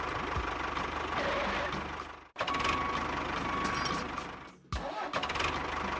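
Tractor engine running steadily with a regular beat, cutting out briefly about two seconds in and again about four and a half seconds in.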